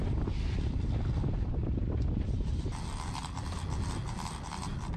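Wind buffeting the microphone over the running outboard motor of a trolling boat. From about three seconds in, a fishing reel's drag clicks rapidly as line is pulled off by a hooked fish.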